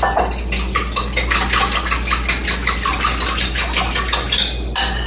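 A spoon stirring brown sugar into warm water in a ceramic bowl, clicking lightly and quickly against the bowl, about six clicks a second, and stopping near the end.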